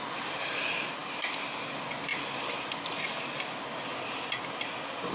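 Hands handling the wiring and brake line on a motorcycle frame: four or so sharp, scattered clicks over faint background noise.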